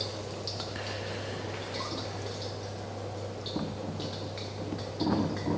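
Floured and egg-coated pork escalopes frying in hot oil in a pan: a faint sizzle with scattered small crackles and spits.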